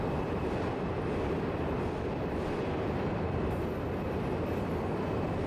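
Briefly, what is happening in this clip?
New York City Subway R68 train running through curves and switches, wheels clacking over the track joints.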